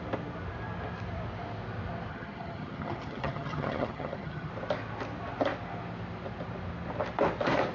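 Screwdriver and the metal parts of an electric fan motor clicking and knocking as the motor is taken apart, with a louder cluster of clatter near the end. A low steady hum runs underneath.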